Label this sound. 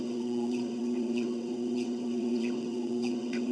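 treadmill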